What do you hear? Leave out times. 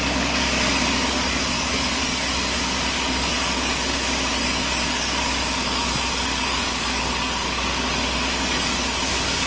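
Large vertical band sawmill running steadily, its blade sawing lengthwise through a log as the log is fed past on the carriage.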